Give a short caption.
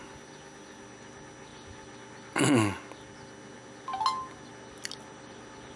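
Steady low hum of running desktop computers.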